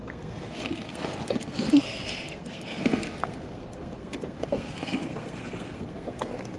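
Small waves lapping against a pedal kayak's hull, with scattered light clicks and knocks and one sharp knock about one and a half seconds in.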